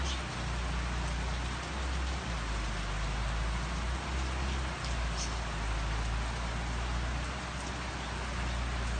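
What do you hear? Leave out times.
Steady rain falling, an even hiss throughout, with a low steady engine hum underneath.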